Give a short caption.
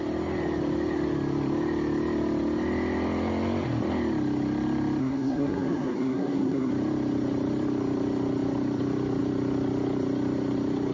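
Small motorcycle engine running under way.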